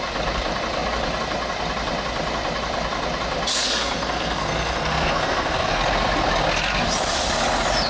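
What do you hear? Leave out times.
Diesel engine of a logging truck piled high with logs, working hard on a dirt track.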